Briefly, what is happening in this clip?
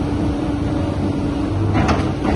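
Tata Hitachi crawler excavator's diesel engine running steadily under hydraulic load as the bucket digs into a pile of broken rock, with scattered knocks and scrapes of stone against the bucket.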